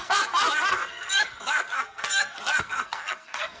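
Laughter in quick repeated bursts, several a second, easing off near the end.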